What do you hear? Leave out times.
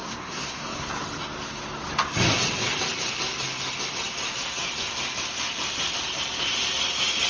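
CNC welded wire mesh panel machine running: a steady mechanical clatter with many sharp clicks as the welding head fires and sparks fly.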